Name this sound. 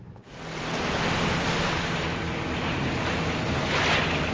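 ocean waves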